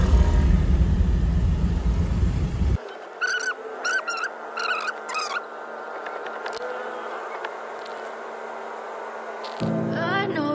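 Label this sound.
traffic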